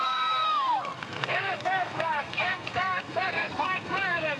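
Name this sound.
race car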